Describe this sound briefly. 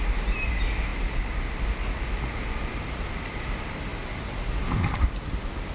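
Steady low wind rumble on the microphone.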